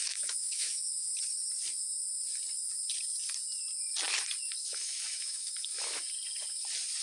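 Steady high-pitched drone of insects, with irregular rustling and crunching from walking through undergrowth. A couple of faint short bird chirps come about halfway through and again near the end.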